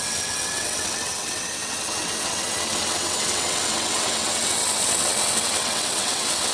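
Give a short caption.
Garrett TPE331-6 turboprop engine starting on battery power.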